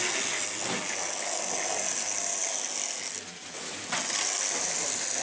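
Electric model trains running on metal track, a steady mechanical clatter of wheels and small motors, dipping briefly about three and a half seconds in.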